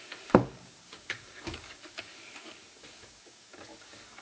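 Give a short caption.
Plastic clicks and light knocks as a Corsair Dominator memory module is handled and seated in a motherboard DIMM slot.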